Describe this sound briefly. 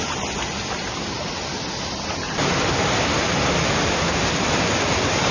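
Gooseberry Falls waterfall rushing, a dense steady noise of falling water.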